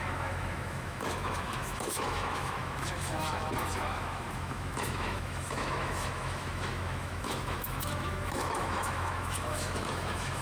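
Tennis balls struck by racquets and bouncing during a doubles rally on an indoor hard court: sharp pops about every second, over a steady low hum. Faint voices come in now and then.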